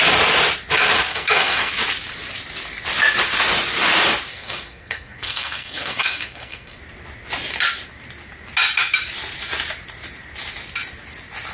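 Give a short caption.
Plastic wrapping rustling and crinkling as a folded metal speaker tripod stand is unpacked, with many sharp clinks and knocks from its metal legs and fittings.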